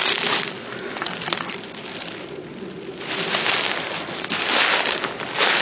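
Footsteps crunching through dry fallen leaves on a forest floor, an uneven run of steps with a quieter lull about midway.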